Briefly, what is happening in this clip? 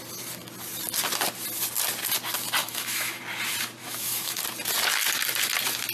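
Paper pages of a handmade junk journal being turned and handled, with irregular rustling and crinkling.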